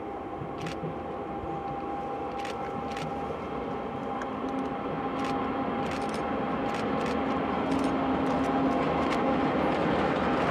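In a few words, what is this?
train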